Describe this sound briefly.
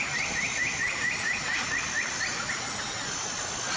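Outdoor nature ambience: birds trilling and chirping over a steady hiss, with a high chirp repeating at an even pace throughout.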